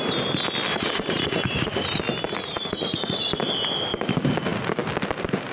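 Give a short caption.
Professional firework display firing continuously: a dense barrage of bangs and crackling.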